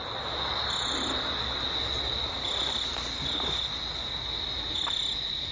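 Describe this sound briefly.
Crickets trilling steadily.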